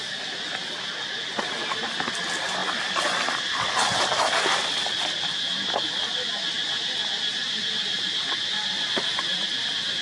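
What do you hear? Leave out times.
Steady, high-pitched drone of insects, unbroken throughout.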